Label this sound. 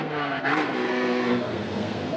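car engine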